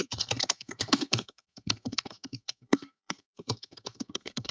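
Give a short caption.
Typing on a computer keyboard.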